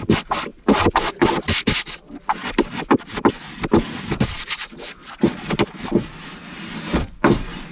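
A plastic set square used as a squeegee, scraping in quick, irregular strokes across wet-applied self-adhesive foil to push out air bubbles. The strokes come thick and fast at first and thin out in the second half.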